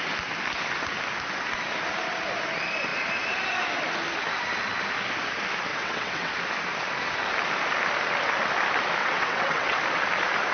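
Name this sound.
crowd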